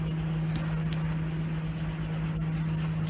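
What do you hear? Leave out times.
Black pencil scratching on paper as it traces a drawing, in faint stretches of strokes, over a steady low hum.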